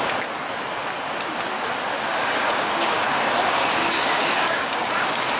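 Steady hum of city road traffic heard from high above the streets, with a faint click about four seconds in. The sound cuts off abruptly near the end.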